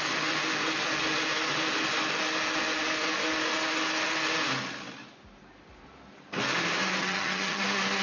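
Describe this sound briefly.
Countertop electric blender chopping sliced ginger. A few knocks as the jar is handled.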